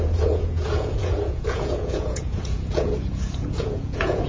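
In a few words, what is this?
hand milking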